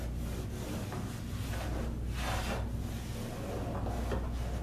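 Hands rubbing and pressing a strip of self-adhesive carpet onto a plywood wall, a series of uneven scuffing swishes, the loudest a little past halfway.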